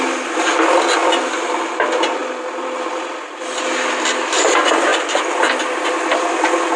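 JCB 3DX backhoe loader digging its bucket into dry soil: a faint, steady engine hum with scattered clicks and scrapes of earth and stones against the bucket.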